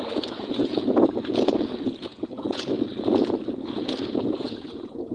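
Water sloshing and lapping around a small fishing boat in uneven swells, with wind buffeting the microphone and a few light knocks as the longline is hauled in.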